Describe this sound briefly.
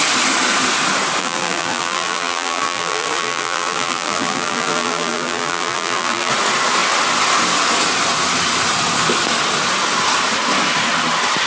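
Model A4-class locomotive and coaches running on the layout's track.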